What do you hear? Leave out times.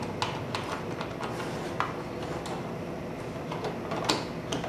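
Plastic Lego pieces clicking and knocking at irregular intervals as hands push, slide and turn the parts of a Lego puzzle box on a wooden tabletop, working its locking mechanism to open it.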